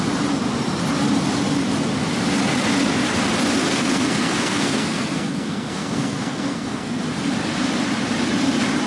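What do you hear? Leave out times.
A freight train of empty container flat wagons running fast past a station platform: a steady loud rumble and clatter of wheels on rail.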